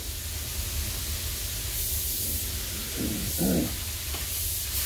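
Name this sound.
spray gun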